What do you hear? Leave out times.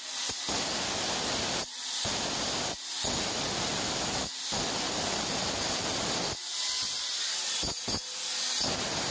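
Handheld angle grinder grinding the cut edge of a granite countertop's sink opening.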